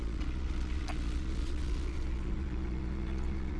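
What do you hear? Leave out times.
Bobcat E10 mini excavator's diesel engine running steadily as the arm and bucket dig, its pitch dipping briefly now and then. Scattered knocks and scrapes come from the bucket working the dirt.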